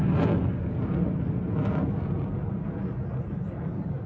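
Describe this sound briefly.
Jet aircraft flying past.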